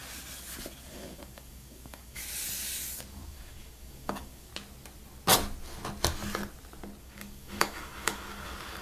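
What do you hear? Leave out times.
Cardboard packaging of a Samsung Galaxy Buds Live retail box being handled and opened: the inner box slides out of its paper sleeve, and cardboard rubs and scrapes with scattered taps and clicks.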